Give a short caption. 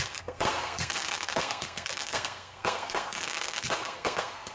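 Aerial fireworks launching and bursting overhead in quick succession.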